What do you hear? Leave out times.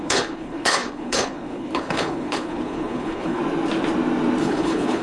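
Sharp metal clanks from steel tools knocking against a steel blacksmith's twisting rig holding a hot billet.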